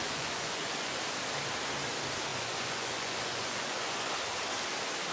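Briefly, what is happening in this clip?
Steady outdoor background hiss with a few faint, scattered clicks.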